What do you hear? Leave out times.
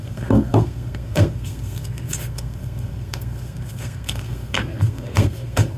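Trading cards and their packaging being handled on a table.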